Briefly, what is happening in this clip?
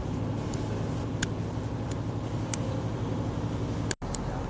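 Running noise heard inside a TransPennine Express diesel train: a steady rumble and rush.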